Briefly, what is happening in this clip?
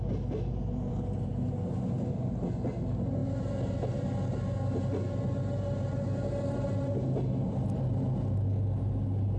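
Steady low rumble of a passenger train running along the track, heard from inside the carriage, with scattered clicks from the wheels and rails.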